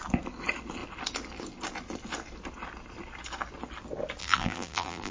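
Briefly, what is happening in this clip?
Close-miked eating sounds: cold mul-naengmyeon noodles slurped from their broth and chewed, with many small wet clicks and smacks and drips of broth.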